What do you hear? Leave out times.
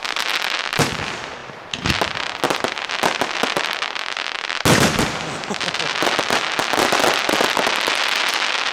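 Aerial fireworks display.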